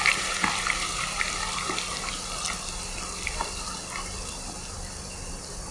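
Coca-Cola poured in a thin stream into a hot pan of browned chicken wings, hissing and fizzing with many small pops as it foams up. The hiss gradually dies down.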